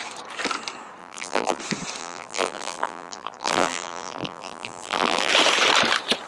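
A knife slicing through brown paper wrapping in short crackling strokes, then the paper crumpling and tearing, louder, as it is pulled away a little over four and a half seconds in.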